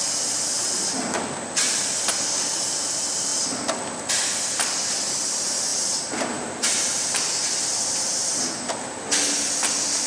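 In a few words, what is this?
stamping machine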